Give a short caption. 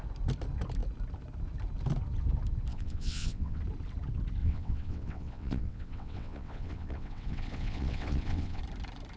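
Wind rumbling on the microphone over water lapping at a small aluminium fishing boat. Scattered clicks and knocks come from fishing rods, reels and a downrigger being handled.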